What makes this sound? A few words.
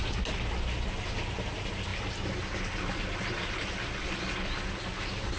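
clicks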